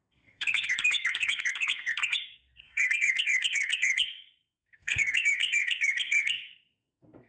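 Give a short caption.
Yellow-vented bulbul singing long runs of rapid, bubbling, chattering notes, broken by short pauses. A few brief low thumps sound among the phrases.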